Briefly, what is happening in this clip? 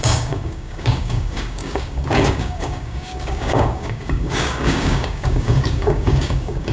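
Scattered clicks, knocks and rubbing of hands working metal parts at a pit bike's rear axle and brake caliper.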